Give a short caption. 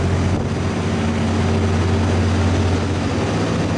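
Fast crew boat's diesel engines and waterjets running at speed, a steady low drone with a hum of overtones, over the rush of the churning waterjet wake.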